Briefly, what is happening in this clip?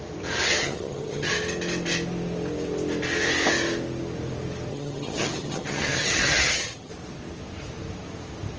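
Bubble wrap and plastic packaging rustling and rubbing in a string of short bursts as guitars are handled in their packing.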